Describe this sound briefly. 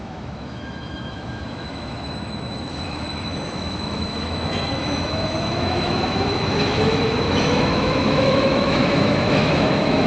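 Stadler metro train accelerating out along the platform, with a steady rumble of wheels on rail.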